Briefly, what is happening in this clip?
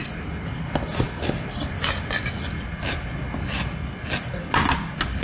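A kitchen knife chops mustard greens on a wooden cutting board in a series of sharp, uneven chops.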